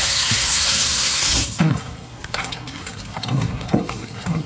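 Kitchen faucet running into a stainless steel sink over fish in a plastic colander, shut off abruptly about one and a half seconds in. Then scattered soft knocks and wet handling noises as gloved hands rub the fish in the colander.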